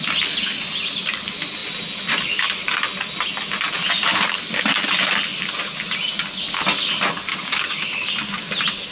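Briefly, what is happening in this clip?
Knife cutting a slab of baby back pork ribs into sections on aluminum foil: scattered crinkles and taps, with birds chirping in the background.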